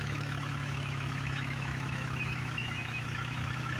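Diesel tractor engine running steadily under load, heard from on board, as the tractor drags a soil leveller through soft sandy soil.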